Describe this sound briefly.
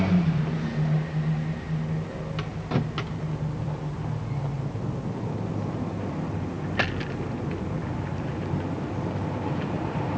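Street traffic: two cars pass close by.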